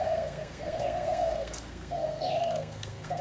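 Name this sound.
spotted dove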